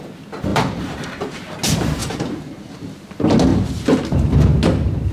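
Office storage cabinet being shut with a person climbing inside: a series of knocks, bumps and clunks against the cabinet door and panels, the loudest cluster about three and a half seconds in.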